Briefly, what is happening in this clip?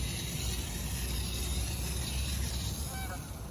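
A flock of geese flying overhead and honking.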